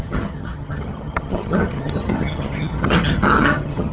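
Two yellow Labrador retriever puppies play-fighting, making short growling and yipping sounds, loudest about three seconds in.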